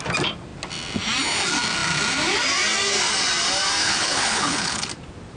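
Two sharp clicks at a closet door, then its hinges creaking for about four seconds, wavering up and down in pitch, before cutting off suddenly.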